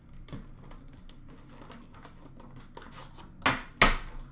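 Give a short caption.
A black trading-card box being opened and handled by hand: irregular clicks, knocks and taps from the box and its lid.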